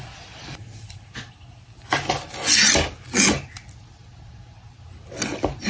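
Hands and fishing line rubbing and scraping across a wooden tabletop, in two spells of brushing noise: one about two seconds in and another near the end.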